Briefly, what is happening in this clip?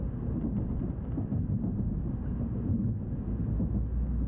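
Steady low rumble inside the cabin of a JR West N700 Series Shinkansen as it pulls away from the platform and gathers speed.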